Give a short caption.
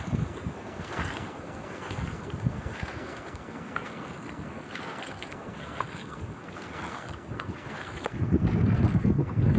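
Muddy floodwater rushing fast in a torrent.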